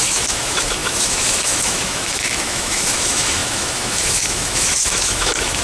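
Light handling of a small metal tattoo machine: a few soft clicks and rubbing of gloved fingers on the frame and coils, over a steady background hiss.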